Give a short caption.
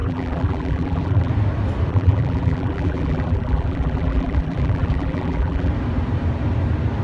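Running noise of a cable-drawn Doppelmayr Cable Liner people-mover car travelling along its elevated guideway, heard from on board: a steady low rumble with no distinct events.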